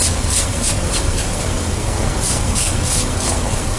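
Injector safety razor with a Personna 74 blade scraping through lathered stubble in short, quick buffing strokes, about three a second, with a short pause midway. The sound is faint.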